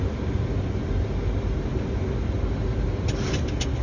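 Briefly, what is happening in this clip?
Steady low rumble inside a Boeing 737 cockpit on final approach: airflow and engine noise.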